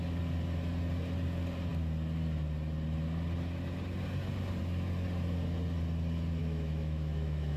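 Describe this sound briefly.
V8 engine of a heavily modified UAZ off-roader pulling across soft marsh ground. Its note rises and falls several times as the throttle is worked.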